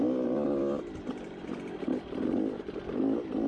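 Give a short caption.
Yamaha YZ85 two-stroke engine revving up and down under way on a rough dirt trail, its pitch rising and falling as the throttle is opened and rolled off.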